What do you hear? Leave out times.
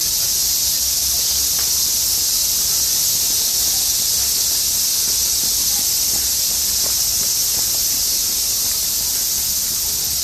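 Chorus of cicadas in the park trees, a steady high sizzling drone that holds unbroken throughout.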